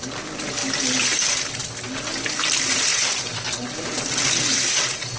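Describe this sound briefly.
2012 LG top-load washer agitating a load of towels and socks on its Heavy Duty cycle.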